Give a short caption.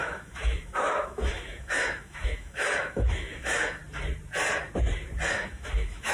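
A person's hard, rhythmic breathing during a bodyweight workout.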